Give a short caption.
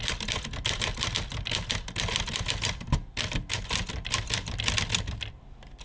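Typewriter being typed on.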